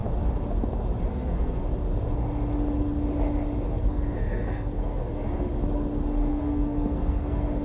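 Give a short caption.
Steady outdoor background rumble.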